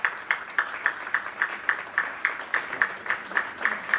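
An audience applauding in a hall, with steady, evenly spaced claps at close to four a second standing out above the general clapping.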